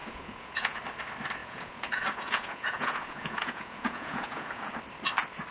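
Black metal chair legs and their screws being fitted by hand to the underside of an upholstered dining chair seat: irregular small metallic clicks, taps and rattles.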